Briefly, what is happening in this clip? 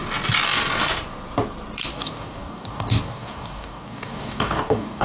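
K'nex plastic rods and connectors clicking and rattling as they are handled and snapped together by hand.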